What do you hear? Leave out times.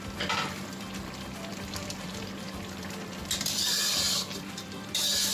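Metal spatula scraping and stirring chunks of mutton and tomato in a karahi (wok) over the flame, with the sauce sizzling.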